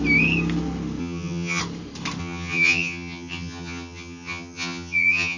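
A bird chick cheeping three times, short high chirps that bend upward, about two and a half seconds apart. Under them, light clicks and scrapes of a toothpick stirring crickets into dry feed in a small plastic tub, over a steady low hum.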